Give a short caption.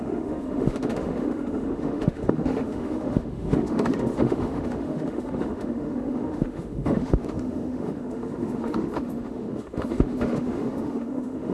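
E-mountain bike riding a dirt trail: steady tyre and drivetrain noise, broken by frequent knocks and rattles as the bike goes over bumps.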